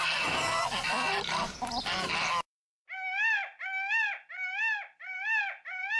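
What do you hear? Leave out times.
Poultry calling. Short, identical pitched calls come in quick runs of four or five, repeated several times.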